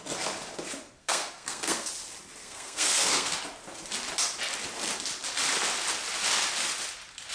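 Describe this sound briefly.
A cardboard shipping box being opened and unpacked by hand: irregular knocks and scrapes of cardboard, with longer rustling stretches of packing material.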